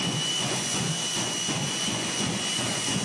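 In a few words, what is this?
jet engine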